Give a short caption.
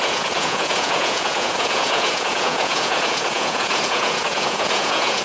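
Diesel-hauled express train passing close by at speed.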